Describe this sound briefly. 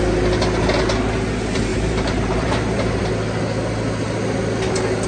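Bobcat T300 compact track loader's diesel engine running steadily with a held whine while its pallet forks lift and carry a walnut log.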